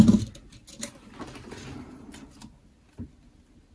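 Workbench handling noise from a soldering iron and solder wire being brought to a potentiometer casing on a guitar control plate: a bump a fraction of a second in, light clicks and rustling, and a soft knock about three seconds in.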